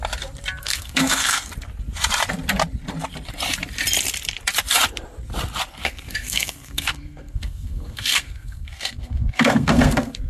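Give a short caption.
Irregular cracks, snaps and knocks of building materials being handled and broken by hand, over a steady low rumble.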